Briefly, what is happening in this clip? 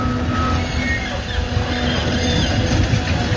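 A John Deere forestry harvester runs steadily, its diesel engine and hydraulics droning as the crane works the harvester head.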